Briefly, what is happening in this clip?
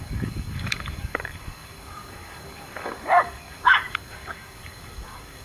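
A dog barking: three short barks, the last one the loudest.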